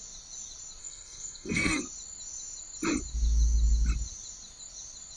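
A man's deep voice growling in character as a werewolf: a breath about two seconds in, then a low, rumbling growl of about a second a little after three seconds.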